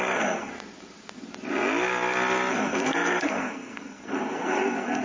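Can-Am Renegade ATV engine revving up and down in several short throttle blips while churning through crusty snow, with a sharp click about three seconds in.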